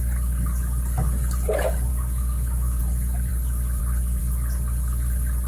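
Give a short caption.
Lock picking: a few faint clicks of the pick and tension wrench working the pins of a lock, over a steady hum and hiss.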